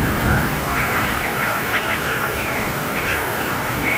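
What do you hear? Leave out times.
A distant flock of birds calling on the Wadden Sea coast: a constant chatter of many short, overlapping calls.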